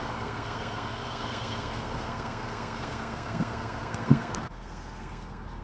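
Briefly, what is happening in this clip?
Vehicle engines running with a steady low rumble, the sound of trucks idling or moving slowly on a snowy street.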